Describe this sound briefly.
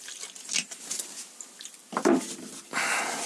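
Hands being cleaned off-camera with technical spirit.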